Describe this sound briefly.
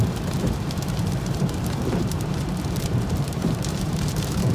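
Heavy rain pelting a car's windshield and roof, heard from inside the moving car over a steady low road rumble.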